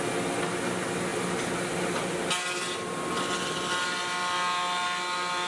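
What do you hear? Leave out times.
Cast-iron thickness planer and its dust collector running steadily.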